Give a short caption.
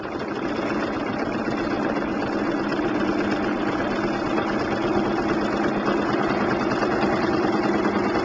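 Domestic sewing machine running steadily while free-motion quilting, the motor and needle going at an even speed.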